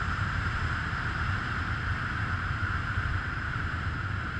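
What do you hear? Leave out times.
Steady rush of wind over a body-mounted camera's microphone during a fast speedflying descent, with a hissing note that swells and eases several times.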